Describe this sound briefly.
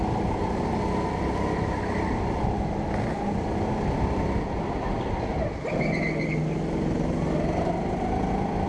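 Go-kart engine running hard through laps.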